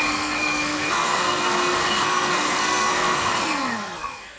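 Electric hand mixer beating chilled cream: a steady motor whine that steps up slightly in pitch about a second in. Near the end it is switched off and winds down in a falling whine.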